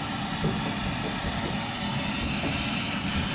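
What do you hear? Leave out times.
Small electric blower fan feeding air into a dryer oven's firebox, running with a steady whir and rumble that grows slightly louder, with a few light knocks.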